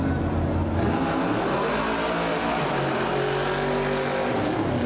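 Caged tuff-truck pickup's engine revving hard as it launches off the start line, going loud from about a second in, then pulling at full throttle with a slowly rising engine note.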